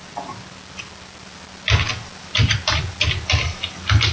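Computer keyboard typing: a quick run of keystrokes starting about two seconds in, after a near-silent start.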